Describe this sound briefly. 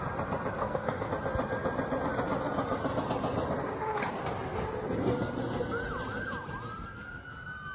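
Several police car sirens wailing at once over the rumble of passing vehicles.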